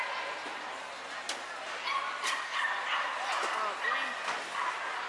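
A small dog yipping and barking, high-pitched, several times over the chatter of a crowd in a large hall.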